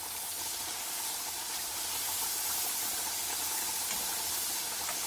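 Castagnole, small balls of ricotta dough, sizzling as they deep-fry in seed oil in a small pot: a steady hiss with a couple of faint pops near the end.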